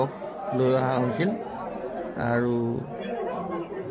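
Speech only: people talking, with chatter of several voices in a large hall.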